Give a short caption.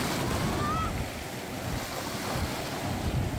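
Small waves washing in over a sandy shore.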